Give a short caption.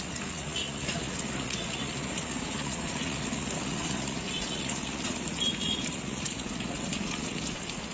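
Busy roadside street-food ambience: a steady rumble of traffic and voices.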